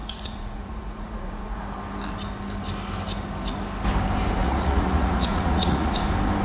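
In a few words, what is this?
scissors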